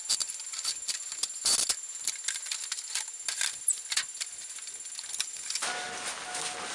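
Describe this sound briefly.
An old clothes dryer on a metal hand truck being moved across a pickup's bed and tipped down off the tailgate.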